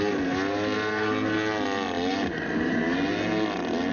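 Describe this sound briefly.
Large RC aerobatic plane's GP 123 gasoline engine and propeller revving up and down through freestyle manoeuvres, the pitch constantly rising and falling.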